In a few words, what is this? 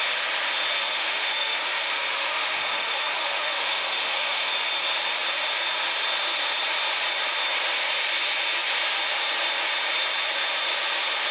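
jet engine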